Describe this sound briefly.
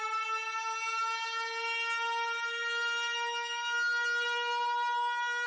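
Loud siren sounding the signal to break the Ramadan fast (buka puasa).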